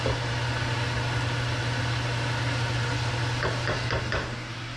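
Steady low hum of a kitchen fan running, with a few light clicks about three and a half seconds in.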